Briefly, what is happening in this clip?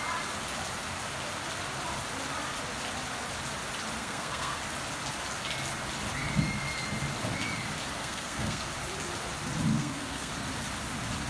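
Steady rain falling on a garden of potted plants.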